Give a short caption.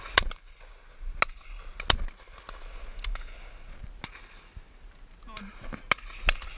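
Shotguns firing at driven pheasants.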